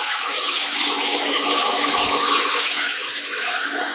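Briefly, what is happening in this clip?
Warner & Swasey turret lathe spade-drilling a spinning bar under flood coolant: a steady rush of coolant spraying and splashing over the chuck and work, with the machine's faint steady hum beneath.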